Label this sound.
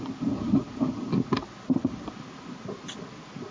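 monkey chewing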